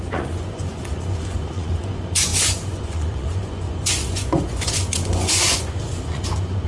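Fresh pandan leaves rustling and crinkling in several short bursts as hands fold and knot them, over a low steady hum.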